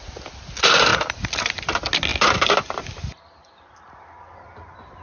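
Ping pong balls clattering and clicking as they are tipped from a clear plastic pack into an aluminium foil tray, with the plastic pack crackling. The clatter starts sharply about a second in and cuts off suddenly after about three seconds, leaving only a faint low hum.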